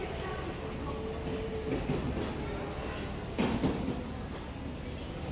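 Steady low rumble of a shopping mall's lift lobby with distant voices, and a sudden sharp knock about three and a half seconds in, with a second one just after.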